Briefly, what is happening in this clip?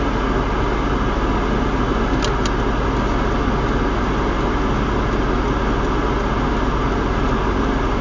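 Steady hum of a car standing still with its engine idling, heard from inside the cabin, with a few faint, short high chirps.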